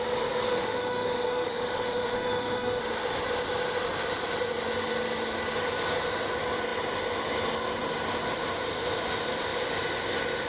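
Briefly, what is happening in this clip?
A berthed ferry's onboard machinery running: a steady drone with several constant pitched tones on top, like engines or generators idling.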